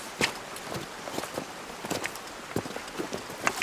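Footsteps of several people walking over river stones and gravel: irregular sharp clicks and knocks of stones shifting underfoot, a few per second.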